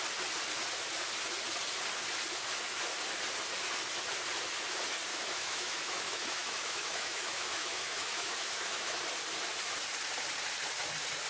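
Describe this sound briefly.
Steady rushing of running water, an even hiss with no breaks.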